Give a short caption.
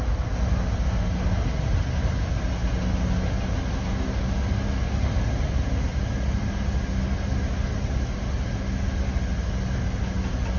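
Heavy diesel engines running steadily: a Cat 320 excavator and a dump truck pulling away.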